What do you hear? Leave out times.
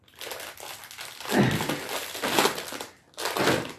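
Small clear plastic bag crinkling and rustling in the hands as it is opened to take out a chain necklace.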